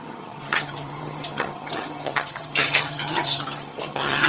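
Computer cables and their plugs being pulled free and handled on a desk: scattered light clicks, knocks and rattles, over a steady low hum.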